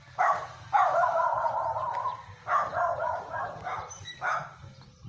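A dog calling out repeatedly: a short call, then a drawn-out one lasting over a second, then several shorter calls.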